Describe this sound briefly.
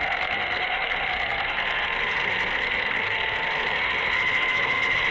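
The small motor of a floor-level vehicle carrying the camera runs with a steady whine whose lower pitch wanders up and down.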